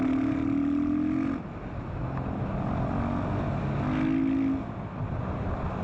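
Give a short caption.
KTM SMC R supermoto's single-cylinder engine run hard at speed, revs climbing again and again, with about five short dips as the rider shifts or lifts off the throttle, over steady wind noise.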